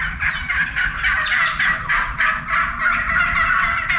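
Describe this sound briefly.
A big flock of wild turkeys calling continuously, a dense chatter of overlapping rapid calls, with louder gobbles breaking through several times.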